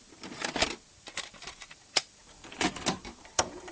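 About half a dozen irregular sharp clicks and clunks, mechanical in character, with a steady low hum starting near the end.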